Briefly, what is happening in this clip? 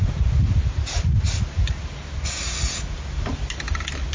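Aerosol spray-paint can spraying in many short bursts.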